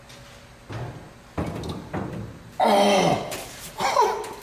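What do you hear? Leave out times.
Thunks and knocks of a heavy ZF manual transmission case being set down and shifted about in a parts washer tub, with a few strained grunts of effort from the man lifting it.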